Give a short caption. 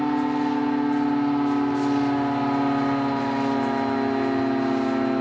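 B&M 20-AR-10 dual-rotor air-raid siren sounding a loud, sustained chord of several tones that slowly slides down in pitch.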